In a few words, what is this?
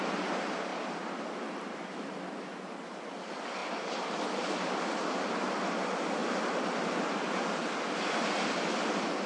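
ocean waves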